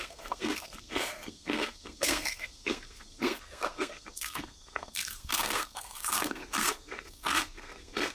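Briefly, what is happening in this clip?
Close-miked crunching and chewing of chocolate snacks, among them a crunchy biscuit stick: many irregular sharp crunches.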